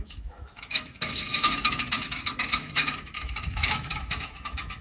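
Terracotta chimney pots grating and clicking against the brick chimney top as they are shifted into place. A rapid gritty scraping starts about a second in.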